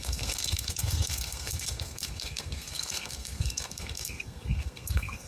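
A hand scooping small fish out of a metal basin of water: light splashing and dripping with many small irregular clicks and crackles.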